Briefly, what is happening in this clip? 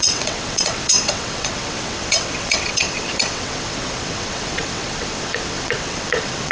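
Glass stirring rod clinking against the inside of a glass laboratory beaker of water as it is stirred: a run of irregular sharp, ringing clinks.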